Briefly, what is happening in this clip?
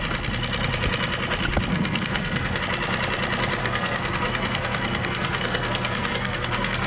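Small outboard motor on a micro skiff running steadily at low speed, a continuous mechanical chug.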